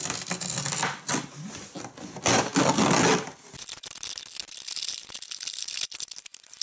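Cardboard box of a Hot Wheels Criss Cross Crash track set being opened, with scraping and rustling, then the set's hard plastic base and track pieces clattering and clicking as they are handled in the box.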